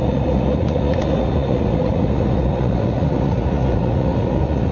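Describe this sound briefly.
Cabin noise of an Airbus A320 on final approach, heard from a window seat over the wing: the jet engines and rushing airflow make a steady noise with a constant hum running through it.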